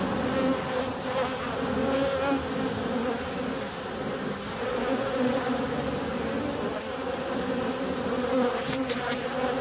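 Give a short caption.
Many honeybees flying in and out at a hive entrance: a steady buzzing hum, swelling briefly now and then as single bees pass close.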